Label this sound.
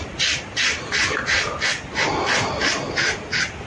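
safety razor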